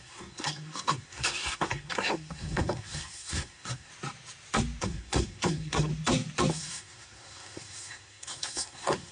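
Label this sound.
wood knocking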